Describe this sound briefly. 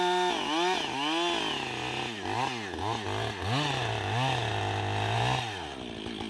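Husqvarna chainsaw bucking a log, its engine pitch rising and falling rapidly as the chain bites into the wood and bogs down in the cut.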